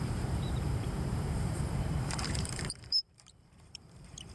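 Low wind rumble buffeting the microphone, with a few light clicks; the rumble cuts off abruptly about three seconds in, leaving the sound much quieter.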